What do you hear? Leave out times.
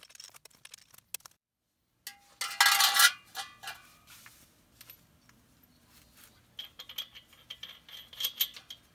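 Small metallic clicks and clinks from a torque wrench and lug nuts being worked on a bus's dual-wheel hub.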